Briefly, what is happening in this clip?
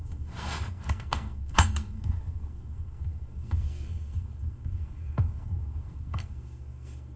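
Scattered clicks and taps of a screwdriver working screws out of a plastic keyboard's back panel, with small metal screws clinking as they drop onto the desk, over a low rumble of handling on the desk.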